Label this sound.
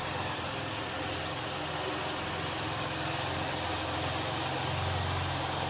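motorcycle engine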